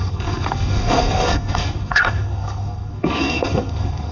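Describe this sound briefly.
Wooden apple boxes, cribbing and wedges being set and knocked into place under lengths of dolly track: a string of sharp wooden knocks at irregular intervals with scraping between them.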